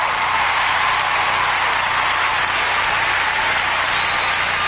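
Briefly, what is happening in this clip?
Large arena crowd applauding.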